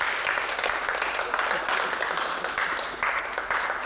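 Applause from a small crowd of onlookers, a dense patter of hand claps that dies away near the end.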